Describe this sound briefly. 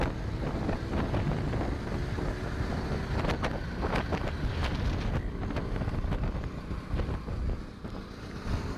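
Motorcycles riding along a road: engine running under heavy wind buffeting on the microphone, with irregular gusty thumps.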